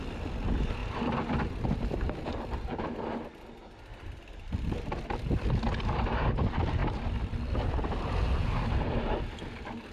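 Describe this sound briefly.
Wind buffeting an action camera's microphone as a Canyon Strive full-suspension mountain bike descends a dry dirt trail, with tyre noise and a constant clatter of short knocks and rattles from the bike over the bumps.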